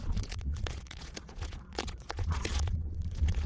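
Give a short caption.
Puppies play-fighting.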